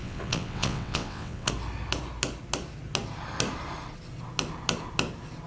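A stylus tapping and clicking on the glass of an interactive display board while handwriting, in faint, irregular clicks about two or three a second.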